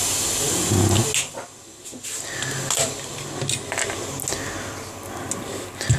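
Plastic snap clips of a bq Aquaris 5 HD smartphone's rear frame clicking loose as the frame is pried off with a metal pick: several sharp, irregularly spaced clicks.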